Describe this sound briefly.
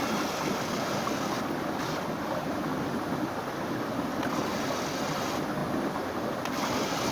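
Steady rush of river water, with a mini RC speed boat's two small propellers whirring and hissing through the water in spurts that start and stop several times as it is driven.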